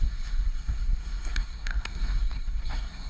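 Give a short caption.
Heavy wind buffeting on the camera's microphone during a running paraglider launch, with a string of sharp knocks and clicks.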